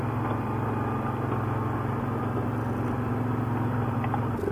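ATV engine running at a steady, low pitch as the quad crawls slowly along a narrow trail. It is heard up close from the machine itself.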